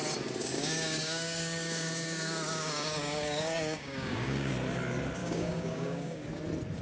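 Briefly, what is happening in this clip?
Small two-stroke youth motocross bike engines buzzing at high revs, the pitch rising and falling over and over as the throttle opens and closes.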